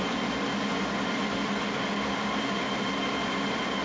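Electric fan running with a steady hum, a few constant tones over an even rush of air.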